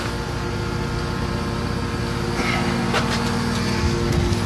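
A steady low mechanical hum, with a couple of faint clicks about three and four seconds in.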